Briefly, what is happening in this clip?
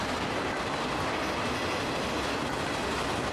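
Freight train of autorack cars rolling past: a steady, loud rolling noise of steel wheels on rail.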